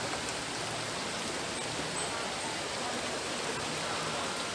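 Shallow rocky river rushing steadily over stones and a low drop, a continuous even wash of flowing water.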